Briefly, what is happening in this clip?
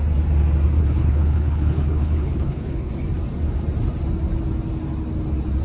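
Haryana Roadways bus on the move: steady low engine rumble with road noise.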